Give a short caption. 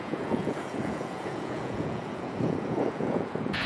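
Outdoor city ambience.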